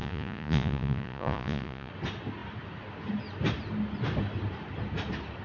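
A passenger train coach's wheels knocking over rail joints and points at uneven intervals, over the steady rumble of the train running at low speed.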